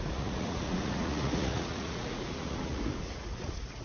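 Ocean surf breaking and washing up over the sand: a steady rush of water noise that eases slightly near the end.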